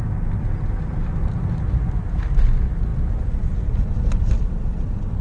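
Steady low road rumble and engine noise heard inside a moving car's cabin, briefly louder about two and a half seconds in.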